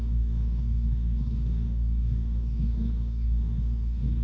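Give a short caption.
Tabby cat purring steadily, a low continuous rumble close to the microphone while the cat rests.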